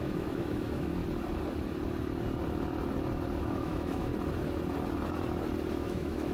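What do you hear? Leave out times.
Dirt bike engine running at a fairly steady throttle, heard from on board while riding over desert gravel, with a low wind rumble on the microphone.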